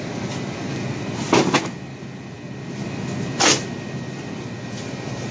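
Two sharp clacks about two seconds apart, the first a quick double, over a steady low hum, with a softer rustle near the end.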